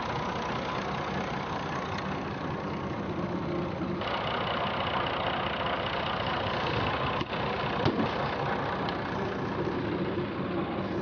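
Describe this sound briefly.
Tractor engine running steadily at low speed while its rear tyre rolls over and crushes objects, with occasional sharp cracks and pops. The engine's sound changes abruptly several times.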